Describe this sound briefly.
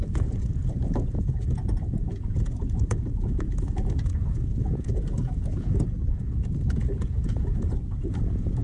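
Wind buffeting the microphone: a loud, steady low rumble, with scattered small knocks and clicks throughout.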